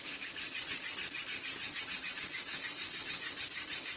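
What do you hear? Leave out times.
Horseweed hand-drill spindle spun back and forth between the palms, grinding in a wooden hearthboard socket: a steady rubbing in a fast, even rhythm of strokes as friction builds hot wood dust toward an ember.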